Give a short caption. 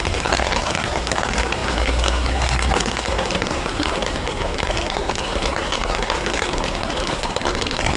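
Steady rain, a dense patter of drops hitting nearby surfaces, with a few low rumbles.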